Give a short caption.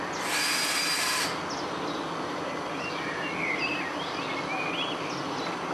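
A cordless drill runs in two bursts.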